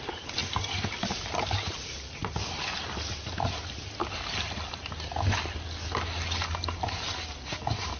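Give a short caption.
Hands working seasoning into raw goat meat in a bowl to marinate it: irregular wet squelches and small clicks.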